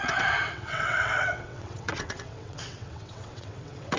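A rooster crowing once, a call about a second and a half long with a short break in the middle. Later come a few sharp knocks of a wooden pestle in a wooden mortar.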